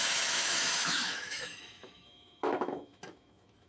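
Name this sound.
miter saw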